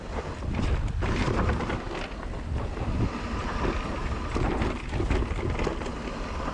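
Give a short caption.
Electric mountain bike ridden over a dirt trail: steady tyre and frame rumble with scattered knocks and rattles, and wind buffeting the microphone.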